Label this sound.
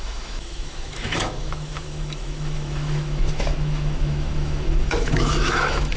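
skimmer and pot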